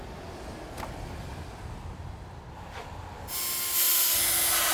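Cordless drill-driver driving a screw through a metal fixing bracket into the wooden frame of a roof window. It runs with a steady whine for about a second and a half, starting past the middle and stopping sharply. Two light knocks come before it.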